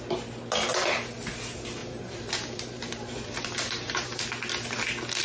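Ranch dip mix packet crinkling and rustling as it is shaken out over a stainless steel mixing bowl, with many small crackling clicks over the last couple of seconds. There are a couple of sharp clicks about a second in.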